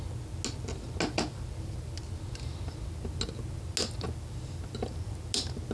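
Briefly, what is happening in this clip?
Xuron flush cutters snipping the excess component leads off the back of a soldered circuit board: about a dozen sharp, irregularly spaced snips, the last few the loudest.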